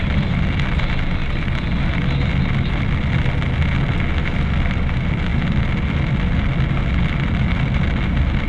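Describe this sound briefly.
Steady cabin noise from a car driving on a wet road: engine and tyres running, with rain on the windscreen.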